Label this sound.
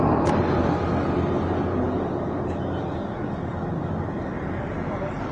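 vehicle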